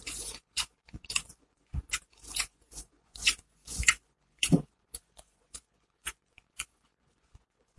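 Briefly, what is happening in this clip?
Close-miked eating sounds of rice eaten by hand.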